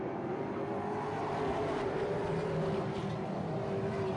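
A pack of Pro Stock V8 stock cars racing at speed, their engines blending into one steady, loud drone.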